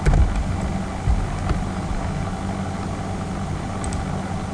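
A few computer keyboard clicks in the first two seconds, over a steady low hum.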